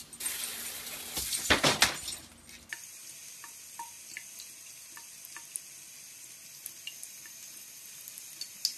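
A short burst of loud noise about one and a half seconds in, then a thin stream of tap water running into a bathroom sink, with small drips and plinks.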